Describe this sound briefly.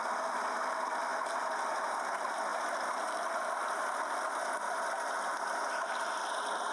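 Machinery of an essential-oil distillation plant running steadily: a continuous, even mechanical noise with no breaks.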